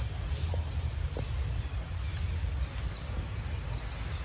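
Outdoor ambience: a steady low rumble, with faint, short high bird chirps now and then and a few soft clicks.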